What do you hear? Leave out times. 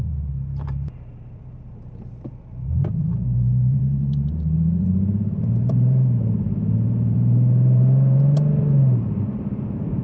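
Nissan 370Z's 3.7-litre VQ37VHR V6 engine and exhaust under way.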